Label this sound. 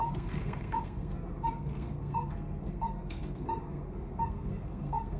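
patient monitor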